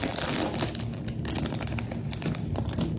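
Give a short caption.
Crinkling of a foil trading-card pack wrapper as it is pulled from the box and torn open.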